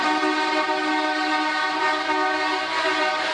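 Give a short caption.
Truck air horns sounding a chord of several tones: a short blast, a brief break.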